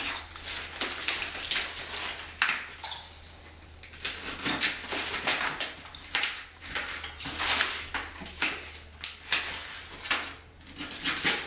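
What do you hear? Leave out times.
Utility knife cutting and scraping through an adhesive foam edge strip laid over a floor register, with irregular rustles, scrapes and clicks of hands pressing and handling the strip.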